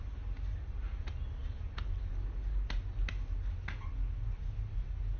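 About five short, sharp clicks, unevenly spaced, between a half and three and a half seconds in, over a steady low hum.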